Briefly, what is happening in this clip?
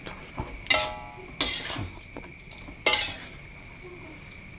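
Metal spatula scraping and knocking against an aluminium wok while stir-frying water spinach: about a dozen irregular clanks, a few ringing briefly.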